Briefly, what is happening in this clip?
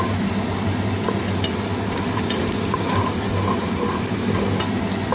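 Ginger and garlic sizzling in hot oil in a pot, stirred with a wooden spatula that scrapes and now and then gives a light tap against the pan. A range hood exhaust fan hums steadily underneath.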